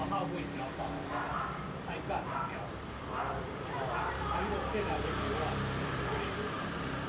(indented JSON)
{
  "title": "Ln., Yanji St., Tucheng Dist., New Taipei City - Motorcycle repair shop",
  "date": "2012-02-16 15:07:00",
  "description": "Motorcycle repair shop, Traffic Sound\nZoom H4n +Rode NT4",
  "latitude": "24.98",
  "longitude": "121.47",
  "altitude": "26",
  "timezone": "Asia/Taipei"
}